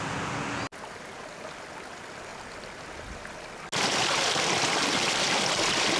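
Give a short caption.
Running water rushing in a steady hiss, cut abruptly into sections.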